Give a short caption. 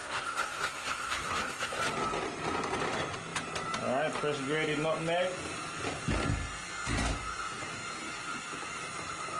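Whole nutmeg being grated on a metal box grater.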